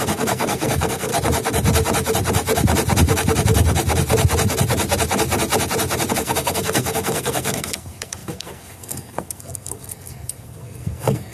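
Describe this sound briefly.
The small saw blade of a Stanley multi-tool cutting through a thin wooden branch in rapid back-and-forth strokes.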